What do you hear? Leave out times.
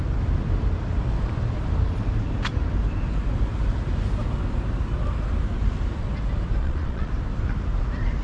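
City street ambience: a steady low rumble of road traffic.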